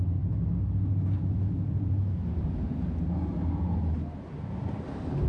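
River rapids raft riding through churning water: a deep, steady rumble for most of the stretch, giving way near the end to the hiss of rushing white water around the boat.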